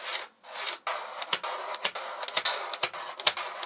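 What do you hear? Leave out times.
Small magnetic balls being slid across a tabletop with a rubbing, scraping sound, broken by runs of sharp clicks as balls snap together into place.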